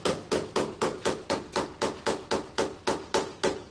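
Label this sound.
hammer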